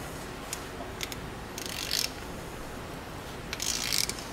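Socket ratchet clicking in a few short bursts of rapid clicks, each about half a second long, as a stuck bolt on a Ford 289 V8's cylinder head is worked back in after a squirt of lube.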